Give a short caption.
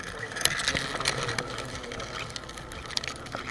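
Handling noise from gloved hands working a metal bee smoker against a hornet's nest.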